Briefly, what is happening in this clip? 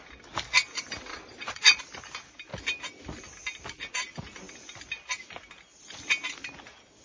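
Footsteps crunching through dry leaf litter and twigs on a forest path: irregular crackles and snaps in quick clusters.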